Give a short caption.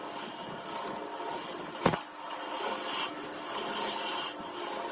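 A turning tool cutting a spinning wood-and-epoxy-resin blank on a wood lathe: a steady hissing, rasping shear as long shavings peel off.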